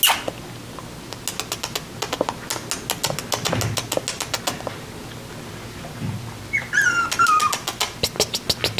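Four-week-old schnauzer puppies moving about on a hard floor: quick irregular runs of light clicks from their claws, and a short high puppy whine that falls in pitch about six and a half seconds in.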